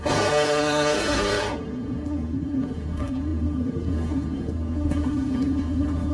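A boat horn blows a loud, steady blast of about a second and a half, right after a previous blast. It then gives way to a steady low mechanical hum.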